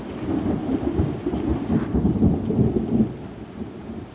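Thunder rolling and rumbling: it builds about half a second in, is loudest around two to three seconds, then fades away.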